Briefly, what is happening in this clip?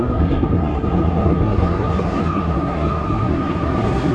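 Train rolling past at speed: steel wheels running on the rails, a steady rumble with a high whine held throughout that slowly sinks a little in pitch.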